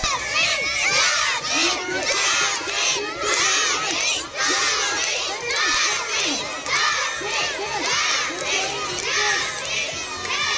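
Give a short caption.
A crowd of schoolchildren shouting and cheering on a running race.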